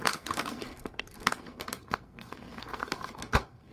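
Crinkling and rustling of a plastic snack bag as a hand digs through small crunchy rice-and-chia snack bites, in irregular crackly bursts, with one sharp click near the end.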